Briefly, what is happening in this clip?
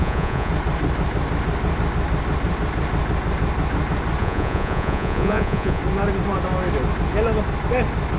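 A small fishing boat's engine idling, a steady low drone throughout.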